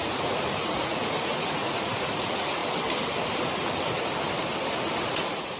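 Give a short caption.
Waterfall rushing steadily.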